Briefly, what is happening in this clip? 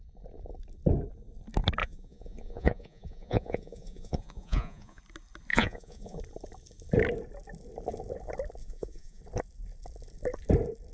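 Water sloshing and gurgling close to the microphone, with many irregular clicks and knocks.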